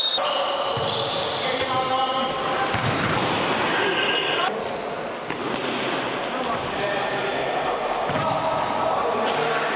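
Futsal game sounds in a large sports hall: many short, high-pitched squeaks of players' shoes on the court floor, thuds of the ball, and players shouting, all echoing in the hall.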